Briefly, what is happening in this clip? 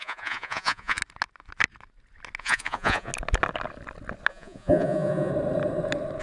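Water splashing and sloshing against an action camera's waterproof housing as a snorkeler films at the surface.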